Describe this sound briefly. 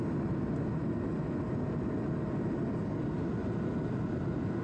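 Steady, loud cabin noise of an Airbus A220 climbing out after takeoff: its Pratt & Whitney PW1500G geared turbofan engines running at climb power, heard inside the cabin. Faint steady whining tones come and go over the drone.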